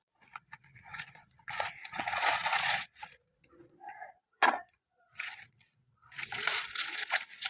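Plastic biscuit wrappers crinkling and tearing as individually wrapped packets are handled and opened, in several bursts with short pauses between them. A single sharp click about four and a half seconds in is the loudest sound.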